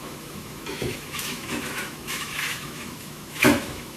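Handling noise at a table: faint, brief crackling rustles of dry, flattened leaves and a picture frame being moved, then one sharp knock a little over three and a half seconds in.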